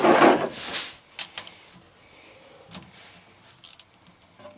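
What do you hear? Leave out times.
Ratchet and socket working the 17 mm engine oil drain plug loose on a Kawasaki Teryx4: scattered light metallic clicks and taps.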